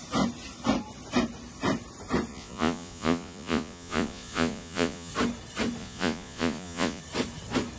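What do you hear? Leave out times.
BR Standard Class 5MT two-cylinder steam locomotive No. 75069 pulling away with its train.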